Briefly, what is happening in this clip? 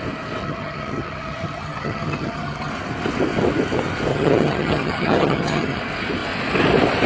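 Tractor engine running as it pulls away from the beet heap with a tipping trailer, under wind buffeting the microphone.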